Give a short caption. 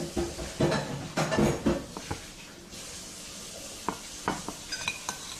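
Hands filling and rolling grape leaves on a plate: soft handling knocks and a few short clinks of a utensil against the plate, over a steady hiss.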